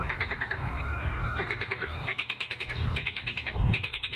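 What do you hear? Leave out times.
Frogs calling from a pond.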